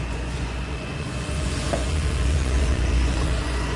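Low rumble of a motor vehicle engine running close by on the road. It swells about one and a half seconds in and eases near the end, with a single sharp click about two seconds in.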